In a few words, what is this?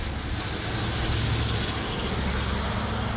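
car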